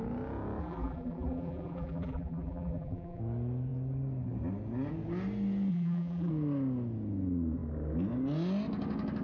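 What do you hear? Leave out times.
A sports car engine revving hard and dropping back again and again as a car is driven around the lot.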